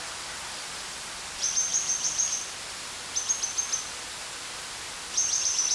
Hong Kong Trail Section, High West, Hong Kong - H006 Distance Post
The sixth distance post in HK Trail, located at the north-northeast of High West, filled with trees and a lots of birds rest there . You can hear the unique calling of birds like Fire-breasted Flowerpecker or Yellow-browed warbler.
港島徑第六個標距柱，位於西高山東北偏北，樹木繁盛，吸引不同雀鳥休息。你可以聽到如紅胸啄花鳥或黃眉柳鶯等的獨特叫聲，可算是鳥語花香。
#Birds, #Bee, #Plane